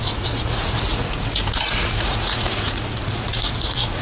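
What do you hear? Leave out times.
Blue painter's tape being torn off and pressed down by hand onto a metal door, faint crinkling and rubbing.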